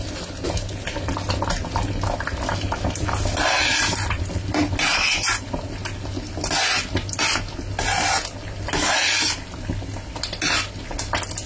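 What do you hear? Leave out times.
Metal spoon stirring thick corn and tapioca-pearl pudding in a stainless-steel saucepan, scraping against the pot.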